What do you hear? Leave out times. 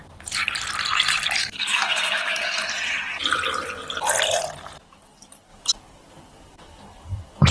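Kitchen food-prep sounds from packing Chinese-style pickles (pao cai) into glass jars: cut vegetables and chillies rustling and being pushed in by hand, glass clinks and knocks, and longer stretches of liquid splashing and pouring.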